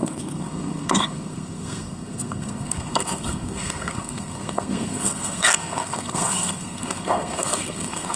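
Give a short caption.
Chapati dough being mixed in a bowl: intermittent stirring and scraping as wheat flour, milk and water are worked together. Occasional sharp clinks of a utensil on the bowl.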